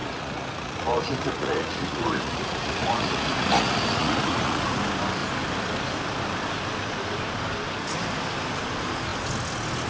Ul. Ive Lole Ribara, Rijeka, Croatia - New Audible Traffic Sign
Audible traffic sign with voice announcement